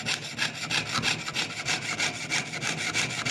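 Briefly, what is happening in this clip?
Jeweler's saw cutting through thin engraved metal sheet, a rapid, steady rasping of fine back-and-forth strokes as the blade pierces out the background of the design.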